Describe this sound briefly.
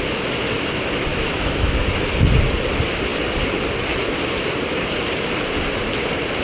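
Steady rushing noise of rain and wind on a windy, rainy night.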